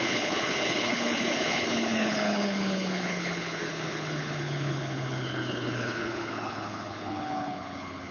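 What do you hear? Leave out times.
Electric centrifugal juicer motor grinding carrots, beets and blood oranges fed down the chute with the pusher.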